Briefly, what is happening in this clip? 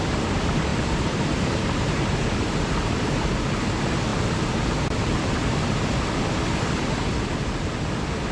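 Small forest waterfall cascading over rocks into a pool: a steady, deep rush of falling water.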